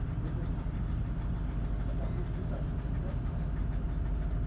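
Steady low mechanical hum of a running engine, unchanging throughout.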